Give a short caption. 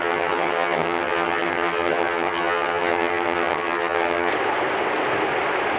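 A river flowing.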